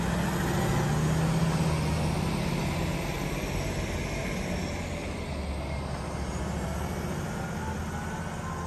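Heavy diesel machinery running steadily with a low drone: a Liebherr 974 crawler excavator and the heavy-haul truck whose lowboy trailer it sits on.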